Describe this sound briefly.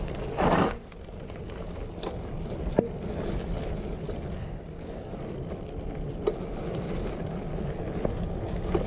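Bicycle riding down a dirt trail, heard from a camera carried on the ride: tyres rolling over the ground and the bike rattling over bumps with frequent small clicks.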